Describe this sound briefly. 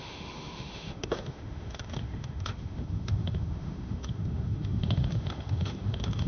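Wind and rolling noise from a bicycle in motion, heard through the camera riding with it: a steady rushing hiss.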